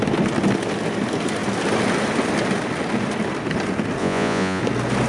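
Rain falling on a clear roof panel: a steady hiss of many drops, with scattered sharper taps of single drops.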